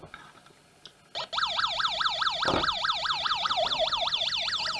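Small bare loudspeaker cone, held with no baffle, playing a warbling siren-like test tone that sweeps up and down about five times a second, starting about one and a half seconds in. There is a light knock of handling near the middle.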